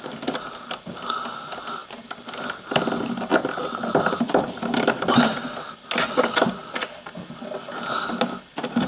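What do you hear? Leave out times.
Irregular clicks, taps and rustling of hands fumbling in a cramped space, fitting multimeter test leads onto a washing machine heating element's terminals.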